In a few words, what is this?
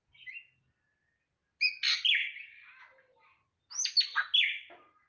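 drongo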